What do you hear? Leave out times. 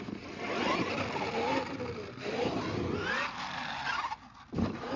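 Radio-controlled monster trucks' electric motors whining, rising and falling in pitch as the throttle is worked, with a few sharp knocks as the trucks land and hit the ramps.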